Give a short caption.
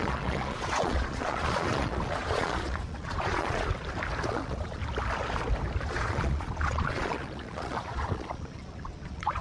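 River water running and splashing: a continuous hiss that swells and dips unevenly, with many brief surges.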